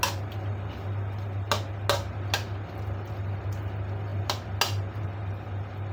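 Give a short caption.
Slotted metal spatula scraping and clanking against a wok while stirring a thick, saucy stir-fry, in irregular strokes, over a steady low hum.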